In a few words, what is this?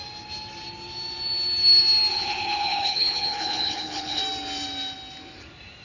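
ducted fan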